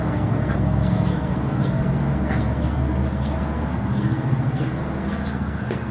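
A steady low rumble with a faint hum, with short bird chirps scattered throughout and a single sharp click about five and a half seconds in.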